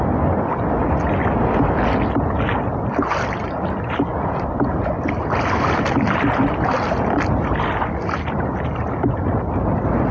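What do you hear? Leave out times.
Sea water lapping and slapping against the hull of a small drifting fishing boat, with a steady rush of wind and a few short knocks against the boat.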